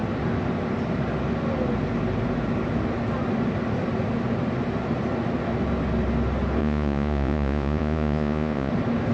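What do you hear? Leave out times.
Cabin hum of a MAN NL323F Lion's City single-deck bus standing still with its diesel engine idling, heard from inside near the front.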